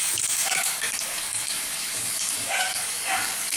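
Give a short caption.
Anoda mal, flour-dough pastries, deep-frying in hot oil on medium heat until golden, sizzling with dense crackling pops over a steady hiss.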